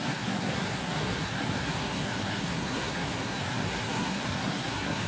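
A mountain river in flash flood, a muddy torrent rushing through its channel with a loud, steady, unbroken noise.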